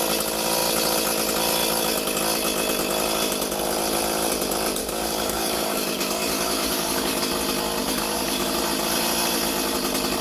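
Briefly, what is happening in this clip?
Echo CS-310 chainsaw's small two-stroke engine running at a steady speed, without cutting.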